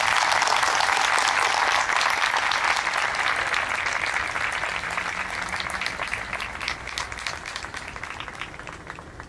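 Audience applauding, loudest at the start and gradually thinning out, with single claps standing out near the end.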